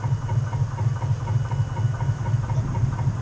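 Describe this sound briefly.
Steady low throbbing from a radio-controlled model boat's drive as the boat cruises, heard on board through the hull.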